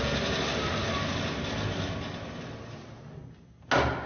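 Bandsaw running, then winding down and fading to quiet over about three seconds, followed near the end by a single sharp knock.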